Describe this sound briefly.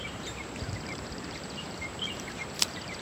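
River water sloshing and lapping around a person wading chest-deep while working a cast net.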